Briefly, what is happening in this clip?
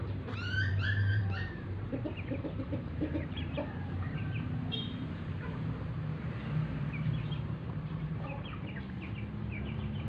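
White Muscovy ducks pecking feed grain off a concrete floor, a quick patter of bill taps, with a chicken clucking now and then.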